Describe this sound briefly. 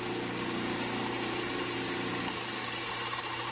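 Lathe motor running with an oval skew chisel shaving a zebra-pattern acrylic resin pen blank: a steady cutting hiss over the motor's hum.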